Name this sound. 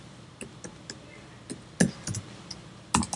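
computer keyboard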